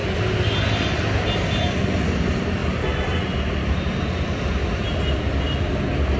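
Steady low rumble of a vehicle in motion, loudest in the bass and even throughout, with a few faint short high tones above it.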